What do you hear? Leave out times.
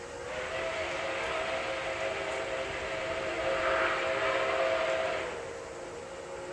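Steam chime whistle of Nickel Plate 765, a 2-8-4 Berkshire steam locomotive, sounding several tones at once as it approaches a grade crossing.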